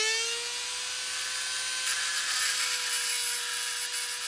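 Corded Dremel rotary tool with a TungstenMate diamond-disc tungsten grinder attachment, coming up to speed with a rising whine and then running at a steady high whine. About two seconds in, a grinding hiss joins it as a tungsten electrode is pressed against the spinning diamond disc.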